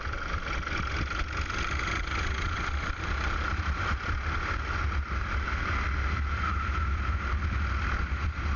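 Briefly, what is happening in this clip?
Racing kart engine running on track, recorded onboard.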